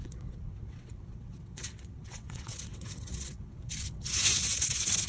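Plastic packet of beads being handled: a few short rustles, then a longer, louder rustle about four seconds in.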